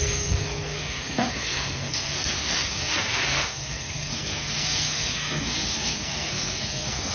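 Water hissing from a garden hose during watering, coming in several swells of a second or so over a steady high hiss.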